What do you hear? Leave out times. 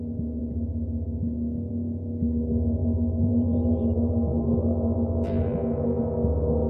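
Two suspended gongs, a Bifrost titanium gong and a Water gong, ringing together in a sustained wash of many tones. The sound swells.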